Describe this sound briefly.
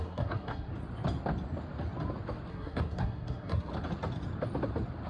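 Carriage of a 15-inch-gauge miniature steam railway running along the track: a steady rumble of wheels on rail with frequent irregular clicks and knocks.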